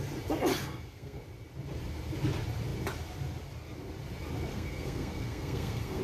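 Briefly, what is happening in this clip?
Dadar–Madgaon Janshatabdi passenger train running, heard from aboard: a steady low rumble of wheels on the rails with scattered knocks from the track.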